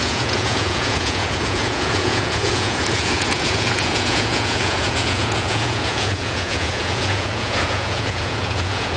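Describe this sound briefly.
Double-stack intermodal container cars rolling past close by: a loud, steady rumble of steel wheels on rail with clickety-clack.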